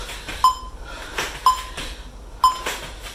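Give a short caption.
Workout interval timer counting down.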